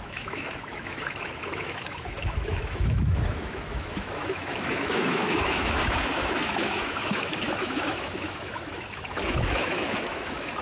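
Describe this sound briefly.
Gloved hands splashing and sloshing through shallow seawater, louder in a few stretches.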